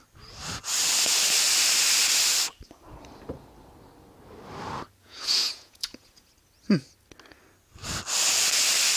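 Vape mod's rebuildable atomizer firing while air is drawn through it, its cotton wick freshly soaked with e-liquid: a steady hiss starting about half a second in and lasting nearly two seconds, and another near the end. Between the two there is a breathy exhale and a couple of short clicks.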